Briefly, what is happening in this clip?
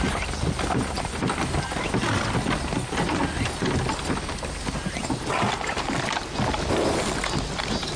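Pack horses walking, their hooves clopping in an uneven run of steps.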